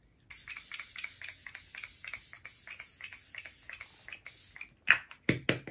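Fine-mist setting-spray bottle pumped rapidly, about four short hissing sprays a second for roughly four seconds, then a few sharp, louder clicks near the end.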